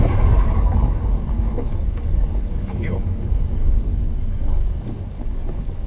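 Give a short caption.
A car's engine and tyre noise heard inside the cabin as a steady low rumble.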